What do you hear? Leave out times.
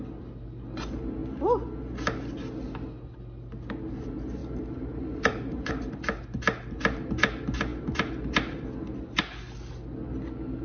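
Chef's knife slicing apples on a plastic cutting board.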